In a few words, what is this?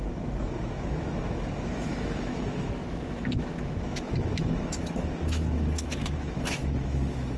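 food wrapping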